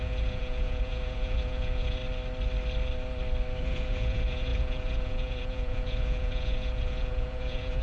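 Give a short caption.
Peugeot 103 moped's single-cylinder two-stroke engine running at a steady cruising speed, heard from the rider's helmet with wind buffeting the microphone.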